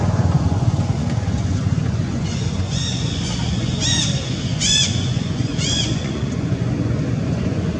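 Young long-tailed macaques squealing during rough play: four short, high-pitched squeals, each rising then falling in pitch, between about two and a half and six seconds in, the third the loudest. A steady low background rumble runs underneath.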